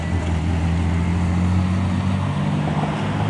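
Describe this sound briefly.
Road traffic.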